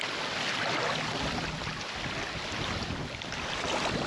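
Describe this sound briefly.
Wind buffeting the microphone over small lake waves lapping on a sandy shore.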